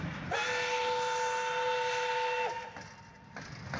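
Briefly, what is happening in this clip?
Railway wagons rolling past, their wheels rumbling and clacking on the rails.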